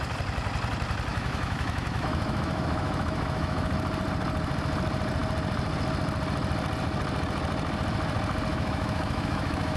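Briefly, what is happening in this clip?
Two-wheel hand tractor's single-cylinder diesel engine running steadily while ploughing through wet paddy mud.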